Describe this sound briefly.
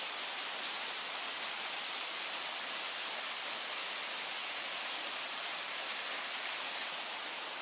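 Waterfall rushing steadily.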